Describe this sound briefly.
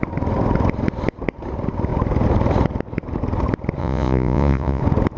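Dual-sport motorcycle engine running while riding over a rocky dirt trail.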